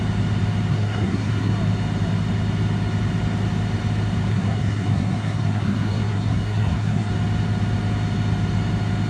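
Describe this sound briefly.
Fire engine running at the scene: a steady engine drone with a strong low hum.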